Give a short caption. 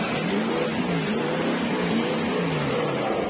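Carbureted V-type inboard boat engine with a four-barrel carburetor running.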